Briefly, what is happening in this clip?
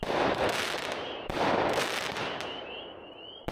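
Black Cat 'Gunfighters from Hell' 49-shot 500-gram consumer firework cake firing.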